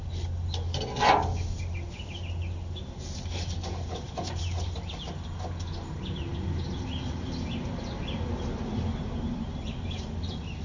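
Small clicks and scrapes of gloved hands working the fuel-line fittings and electrical connector at a pickup's fuel tank, with a single louder knock about one and a half seconds in, over a steady low hum.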